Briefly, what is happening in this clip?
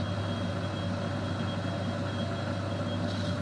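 HQ800 multi-purpose lathe running under power, turning down a hard steel output shaft.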